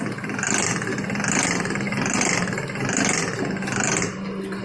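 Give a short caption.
Small twin-roller crushing machine running, its geared rollers turning over a yellow mash.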